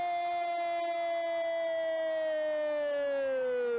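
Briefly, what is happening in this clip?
A football commentator's drawn-out goal call.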